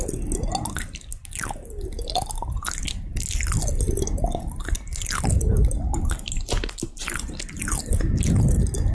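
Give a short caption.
Close-miked ASMR mouth sounds.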